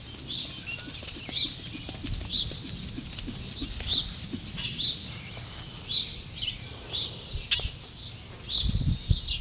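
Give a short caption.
Songbirds chirping on and off throughout, with a few low rumbles.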